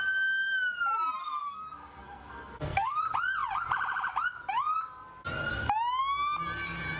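Police vehicle sirens passing. Two wails overlap and slide down in pitch, then a run of quick up-and-down yelps with a fast warble, a short blast, and another wail that climbs and holds near the end.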